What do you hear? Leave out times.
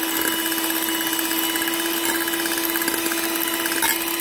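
Handheld electric mixer running at high speed, its twin beaters whipping egg whites and sugar in a bowl.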